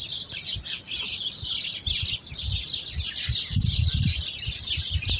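A flock of small songbirds twittering and chirping continuously, with a few low bumps about three and a half seconds in.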